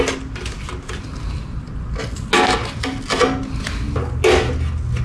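Blue painter's tape being handled on a motorcycle fender: a few short, sharp rasps of tape pulling and peeling, the loudest about two and four seconds in.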